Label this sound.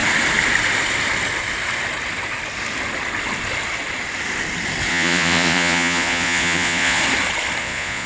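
waves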